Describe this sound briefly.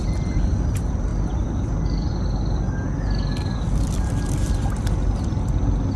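Steady low rumble of wind and river water around a small boat, with faint clicks and water trickling as a wet gill net is hauled in by hand.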